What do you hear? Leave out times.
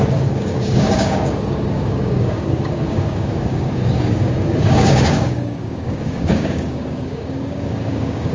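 Inside a New Flyer XD60 Xcelsior articulated diesel bus on the move: a steady low drone of the engine and drivetrain, with scattered rattles and knocks.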